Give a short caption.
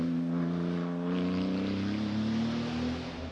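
Porsche 911 Turbo's turbocharged flat-six driven hard on a tarmac rally stage, its engine note climbing under acceleration and dropping again several times as it shifts gear and slows for corners.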